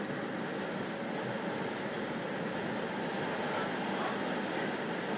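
Steady running noise of a moving passenger train, heard from inside the car: an even rumble with no distinct clicks or horn.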